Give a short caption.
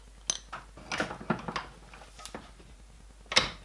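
Steel parts handled at a bench vice.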